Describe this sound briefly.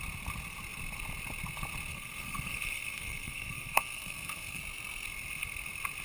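Mountain bike riding down a dirt singletrack, heard from a camera on the bike or rider.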